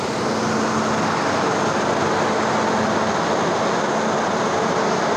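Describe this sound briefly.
Corn dryer's large caged axial fans running: a loud, steady rush of air over a faint low hum.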